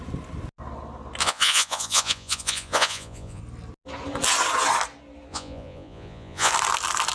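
A car tyre crushing objects on pavement in quick succession: a low rumble first, then a fast run of sharp cracks as a clear plastic case of paint pots shatters, then bursts of crunching as a pile of crunchy corn snacks is flattened.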